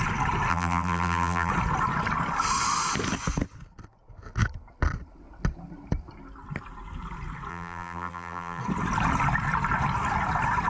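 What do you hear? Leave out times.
A scuba diver's regulator breathing underwater.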